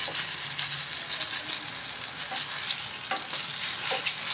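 Khatai-stuffed green chillies deep-frying in hot oil, a steady sizzling crackle. Now and then a steel spoon knocks against the pan as the chillies are turned.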